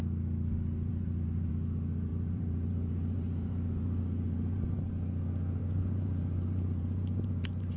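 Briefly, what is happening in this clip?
Wind on the microphone briefly.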